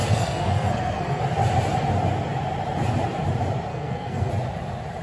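Beijing Subway Line 6 train moving past the platform behind the platform screen doors: a steady rumble of wheels and motors, easing slightly near the end.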